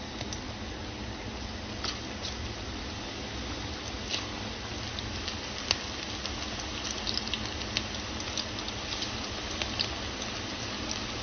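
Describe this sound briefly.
Curry-leaf and onion pakodi deep-frying in hot oil: a steady sizzle with many small crackles and pops.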